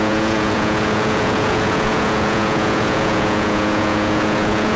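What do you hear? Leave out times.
Electric RC biplane's motor and propeller heard from a camera mounted on the plane in flight.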